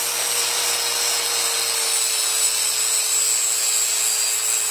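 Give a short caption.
An electric power tool running steadily under load: a constant motor whine over a rough, hissing working noise.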